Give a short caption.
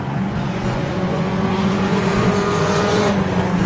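Several enduro race cars' engines running laps on a short oval, swelling and fading and gliding up and down in pitch as the cars go by.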